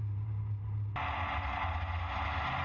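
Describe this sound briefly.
AMC Pro Stock drag car's V8 engine running, loud throughout.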